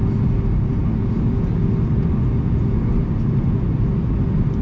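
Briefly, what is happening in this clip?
Airbus A319 cabin noise from inside the cabin during taxi: the jet engines at idle make a steady drone with a constant low hum and a higher steady tone.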